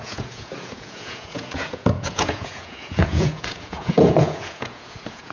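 Large cardboard shipping box being handled and slid out of an outer carton: scattered bumps and scrapes of cardboard, the loudest knock about four seconds in.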